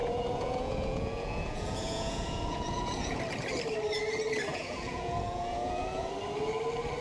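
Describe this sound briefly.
Go-kart running hard through corners on an indoor track, its whine rising and falling in pitch as it slows into turns and speeds out of them.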